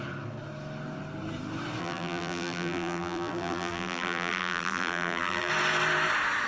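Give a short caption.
BMW E36 drift cars sliding through corners, their engines revving up and down while the tyres squeal.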